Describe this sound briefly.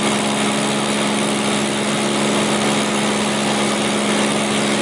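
Cessna 210 Centurion's six-cylinder piston engine and propeller droning steadily in cruise flight, heard from inside the cabin.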